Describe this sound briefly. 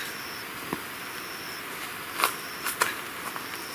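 A few short clicks and rustles from handling the fittings at the base of a canvas tent, over an insect's high chirping that comes and goes in the background.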